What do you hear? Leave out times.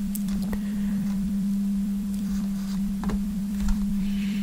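A steady low electrical hum on a single tone, with a few faint clicks scattered through it.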